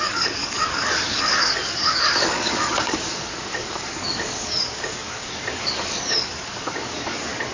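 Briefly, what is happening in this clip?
Birds calling: several bursts of harsh, repeated calls.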